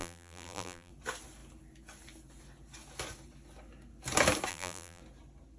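Foil booster pack wrappers crinkling and tapping together as the packs are handled and counted, in short separate rustles, with one louder crinkle about four and a half seconds in.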